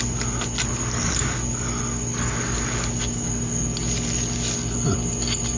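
Scattered light metallic clicks and scrapes as steel tongs handle bits of cast metal in a mold, over a steady background hum.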